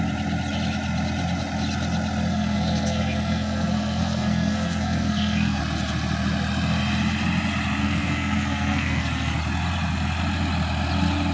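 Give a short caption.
Sonalika DI-50 RX tractor's diesel engine running steadily under load as it pulls a tillage implement through a wet, muddy paddy field. Its pitch shifts slightly a few times.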